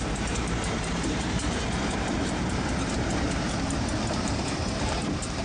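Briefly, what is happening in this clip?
Diesel-hauled freight train rolling slowly over the rails during switching, with a steady low rumble and wheels clicking over rail joints.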